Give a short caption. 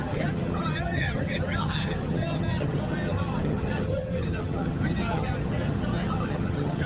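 Jump plane's engine and propeller droning steadily inside the cabin during the climb, a constant low hum, with voices talking over it.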